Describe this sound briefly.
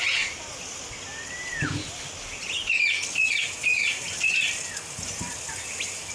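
Small birds chirping and twittering in repeated short bursts of quick high notes, with a few brief falling whistles between them.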